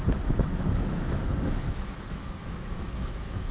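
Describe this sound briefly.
A car being driven: a steady low rumble of road and wind noise.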